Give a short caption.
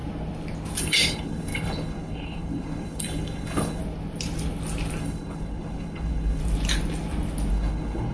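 Close-up eating sounds: wet smacking and clicking from a person eating.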